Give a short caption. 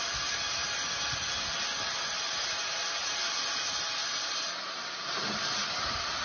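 Homemade bandsaw mill running and sawing through a coconut-wood beam: steady sawing noise from the blade with the machine's drive behind it. The level steps up and down several times as the cut goes on.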